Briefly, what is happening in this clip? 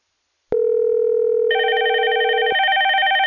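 X-Lite softphone keypad tones.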